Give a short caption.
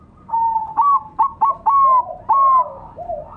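Several zebra doves (perkutut) cooing at once, their strings of short, quick coo notes overlapping in a busy chorus.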